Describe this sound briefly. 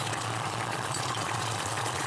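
Creamy chicken pie filling simmering in a stainless steel pot on a gas burner, over a steady low hum, with a few light clicks of a ladle against the pot.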